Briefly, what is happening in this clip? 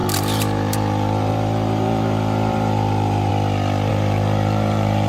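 Engine of a mud-modified Honda Fourtrax ATV running under load as it pulls through deep mud.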